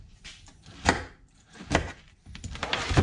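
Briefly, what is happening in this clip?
A cardboard box is handled on a bench while its clear plastic wrap is cut open with scissors. There is a series of knocks and thunks from the box, with a few longer noisy stretches of snipping and tearing.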